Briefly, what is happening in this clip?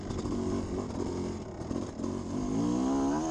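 Suzuki RM250 two-stroke single-cylinder motocross engine, heard from a camera on the bike, revving up and down over and over as the throttle is opened and closed.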